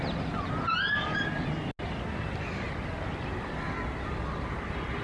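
Birds chirping and calling over a steady outdoor city background hum. The loudest call comes about a second in, and the sound drops out for an instant near two seconds in.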